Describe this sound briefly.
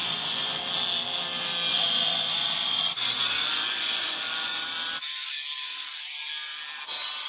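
Small handheld circular saw cutting through plywood, its motor whining at a high pitch over the rasp of the blade. It runs in several stretches that change abruptly.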